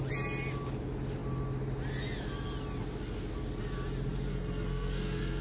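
Brushless motors of an Eachine Trashcan micro quadcopter whining up and down in short bursts during punch-outs. Under them run a steady low vehicle engine hum and a reversing alarm beeping about once a second.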